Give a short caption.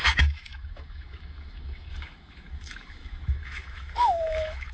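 Water lapping and gurgling against a small wooden outrigger boat at rest, with a few sharp knocks on the boat.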